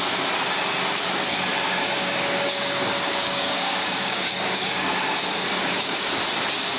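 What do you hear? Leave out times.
Automatic leno mesh bag making machine running, a steady dense mechanical noise with a faint high whine.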